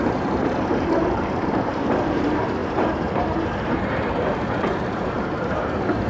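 1928 Canadian Car & Foundry streetcar rolling along jointed track, heard from aboard the car: a steady rumble with sharp wheel clicks over the rail joints every second or so, the loudest about three seconds in.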